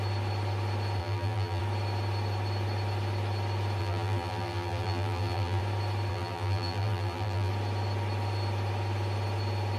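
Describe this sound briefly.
Taiwanese metal lathe running steadily with a strong low hum, turning a long bar supported by the tailstock on a light, slow cut to keep the bar from wallowing.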